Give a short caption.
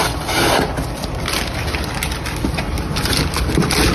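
Tissue paper and a cardboard shoe box rustling and crinkling as they are handled.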